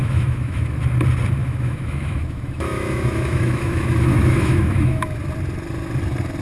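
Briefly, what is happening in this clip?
Suzuki DR200's single-cylinder four-stroke engine running as the dirt bike rides along a rough dirt track.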